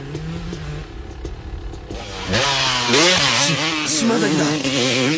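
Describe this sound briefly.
Motocross bike engines: a lower, steadier engine note.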